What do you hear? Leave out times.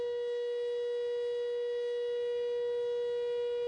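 Motor-driven alarm siren sounding one steady, loud tone.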